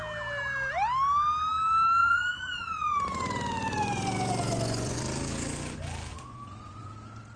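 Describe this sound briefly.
Police vehicle sirens in a passing convoy: a slow wail falling and rising again several times.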